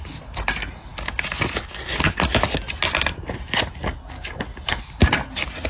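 Stiff paper information cards and a folded booklet being handled: irregular rustles, taps and light clicks of card against card and packaging, the sharpest tap about two and a half seconds in.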